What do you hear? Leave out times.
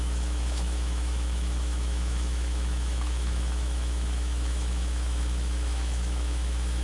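Loud, steady low electrical hum with a buzz of evenly spaced higher overtones.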